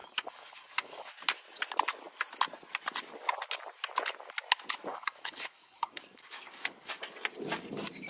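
Cement mortar being scooped from a pan and thrown by hand onto a block wall for plastering: an irregular run of sharp clicks, scrapes and slaps, several a second, with a low thud at the start.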